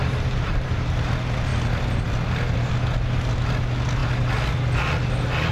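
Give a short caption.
John Deere pulling tractor's diesel engine running steadily.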